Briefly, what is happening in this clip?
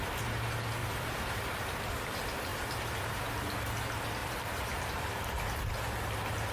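Steady rain falling, an even hiss of drops. Underneath runs a low hum that comes and goes, and there are four brief low thumps.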